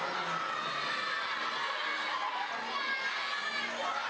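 A large crowd of children shouting and cheering together, many voices at once at a steady level.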